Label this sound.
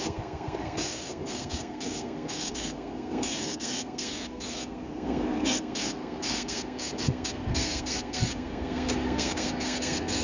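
paint spray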